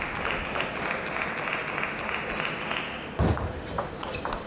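Table tennis point: a steady hum of the hall with scattered clicks, then a heavy thump about three and a half seconds in, followed by quick sharp clicks of the celluloid ball off rackets and table in a short rally.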